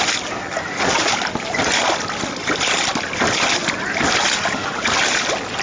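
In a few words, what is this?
pumped water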